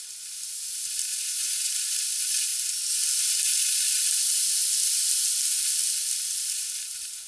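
Rain shower, sped up tenfold, heard as an even high hiss that swells over the first few seconds and fades away after about seven seconds.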